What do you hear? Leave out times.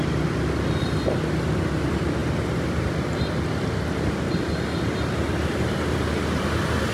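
Steady city traffic noise heard from a moving motorcycle: engines and tyre and road rumble, with a few faint, brief high tones now and then.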